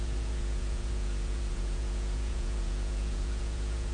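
Steady electrical hum under a layer of hiss, with nothing else over it: the recording's own noise floor.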